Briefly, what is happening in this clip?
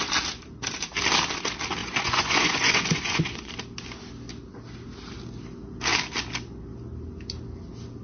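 Parchment paper crinkling and rustling in long stretches as it is gripped and folded around the edge of a pizza on a baking sheet.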